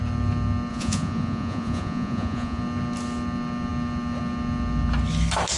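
Steady electrical mains hum, buzzy, with a few faint scrapes and knocks of handling near the end.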